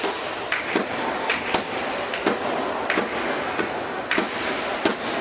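Badminton rackets striking the shuttlecock in a fast doubles rally: about a dozen sharp cracks, roughly two a second, over the steady background noise of a sports hall.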